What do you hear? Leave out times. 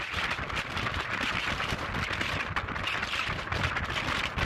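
Wind buffeting the microphone on the open deck of a moving ferry, over a steady rush of water and engine noise.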